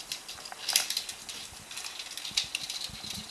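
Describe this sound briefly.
Black-tailed prairie dog's claws scratching and pattering on plastic pipes and a parquet floor as it crawls in and through them. Scattered clicks and scrapes.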